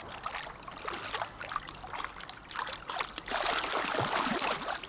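Splashing and trickling water as a large common carp is released into the lake margin, with a louder flurry of splashing from about three and a half seconds in as the fish kicks away.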